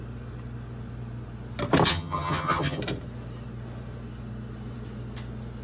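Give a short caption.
Kitchen knife tapping and clicking against a thin plastic cutting mat while hard-boiled egg is chopped.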